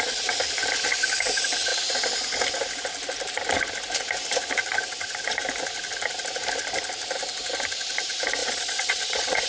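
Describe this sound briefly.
A bicycle rolling on asphalt, heard through its bike-mounted camera: steady road and wind noise with frequent small rattles and knocks as the bike and camera mount jolt over the pavement.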